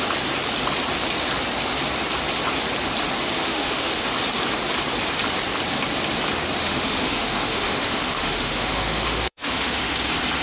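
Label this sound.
rain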